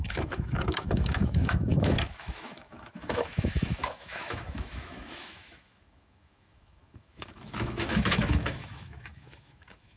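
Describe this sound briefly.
Footsteps crunching and clicking on snow and a wooden deck, with knocks and rustle close to the microphone, in two spells with a short quiet gap between them.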